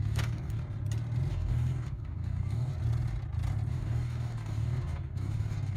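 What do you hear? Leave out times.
Honda TN-V kei truck's 360 cc two-cylinder engine running.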